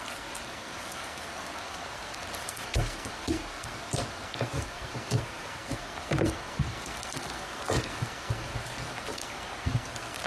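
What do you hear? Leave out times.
Hands kneading and stretching a large mass of slime.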